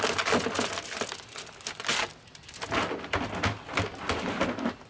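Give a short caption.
Wet concrete sliding and splattering out of a tipped Ozito electric cement mixer drum into a plastic tub.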